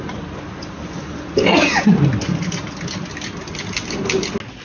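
A short, loud sound from a person's voice about one and a half seconds in, falling in pitch, with a fainter one near the end, over a low steady hum.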